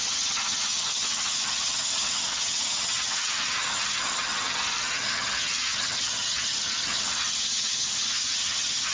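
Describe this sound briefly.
Harbor Freight pressure-pot sandblaster blasting grit against the teak slats of a rocking chair: a steady, unbroken hiss of air and abrasive, with a steady low hum underneath.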